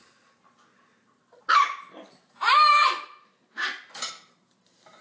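An eight-week-old puppy barking: four high-pitched barks starting almost two seconds in, the second one the longest.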